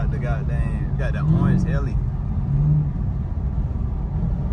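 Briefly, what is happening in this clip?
Camaro ZL1's supercharged 6.2-litre V8 heard from inside the cabin while cruising, a steady low rumble with road noise.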